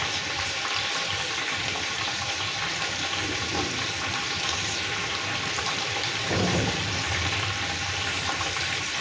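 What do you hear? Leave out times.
Chicken pieces frying in oil and masala in a kadhai, a steady sizzle and crackle. A few sharper pops spit out of it along the way.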